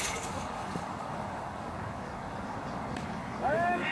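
Baseball game sounds: a sharp smack of the ball just after the start, a single sharp crack a little over three seconds in, then several voices calling out near the end.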